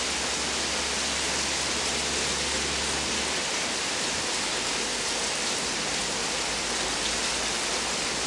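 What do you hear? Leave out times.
Steady rain falling during a summer thunderstorm.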